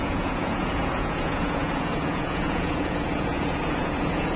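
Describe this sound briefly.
Steady engine and road noise of a bus heard from inside its cabin.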